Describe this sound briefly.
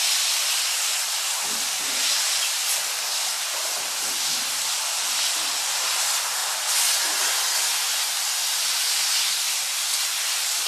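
Skirt steak, tofu and vegetables sizzling in skillets over a log fire, a steady hiss, with a few faint snaps from the burning wood.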